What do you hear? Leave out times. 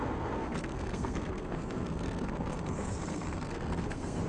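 Rajdhani Express passenger train running on the track: a loud, steady rumble of wheels on rails, with many fast clicks over the rail joints.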